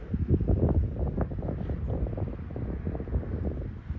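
Wind buffeting the microphone: an uneven low rumble that swells about half a second in and stays gusty.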